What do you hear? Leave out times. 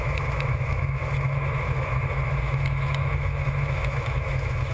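A vehicle moving at a steady speed: a constant low drone of engine and tyres, with wind noise on an exposed, rain-spattered microphone.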